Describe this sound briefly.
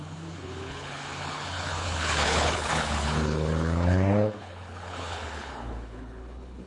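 Toyota GR Yaris rally car's turbocharged three-cylinder engine accelerating hard through the gears, its pitch climbing and dropping with each shift as the car passes. The sound breaks off abruptly several times between passes.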